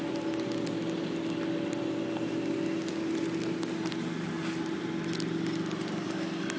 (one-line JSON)
{"title": "Lungotevere di Pietra Papa, 61", "date": "2011-03-07 10:14:00", "description": "river and traffic", "latitude": "41.86", "longitude": "12.47", "altitude": "12", "timezone": "Europe/Rome"}